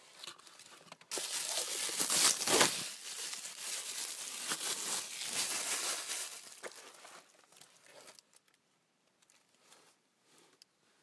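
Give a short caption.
Crinkling and rustling from unwrapping and handling a flashlight stun gun and its nylon holster.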